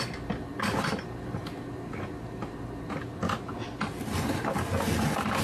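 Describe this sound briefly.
Hand-crank spiralizer cutting a zucchini into noodles.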